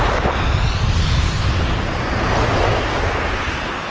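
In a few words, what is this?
skiing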